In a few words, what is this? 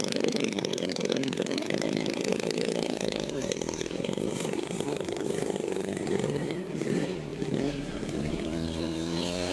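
model airplane engine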